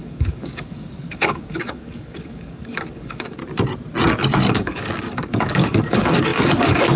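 Hands working a card out of the clear plastic insert of a Pokémon card collection box: a few light plastic clicks, then from about halfway busier scraping, clicking and rustling as the stuck card is pried loose.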